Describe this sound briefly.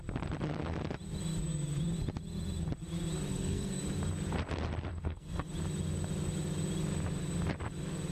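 XAircraft Super X quadcopter's electric motors and propellers humming, heard close from the camera on board, the pitch wavering as the motor speeds shift. Gusts of wind buffet the microphone, and a thin high whine sits underneath.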